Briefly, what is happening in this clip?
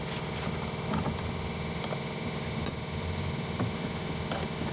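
A steady low mechanical hum, engine-like, with a handful of short light taps and knocks from hands and a towel working over a truck cab floor.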